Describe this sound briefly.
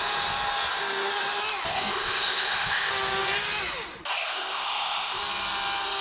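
Chainsaw running at full speed and cutting through tree roots at ground level.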